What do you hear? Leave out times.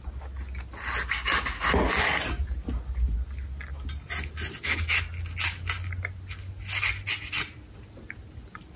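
Chef's knife slicing crisp green bell pepper and knocking on an end-grain wooden cutting board.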